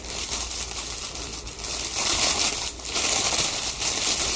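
A clear plastic packaging bag crinkling and rustling in uneven bursts as hands handle the folded pajama pants inside it, loudest about two and three and a half seconds in.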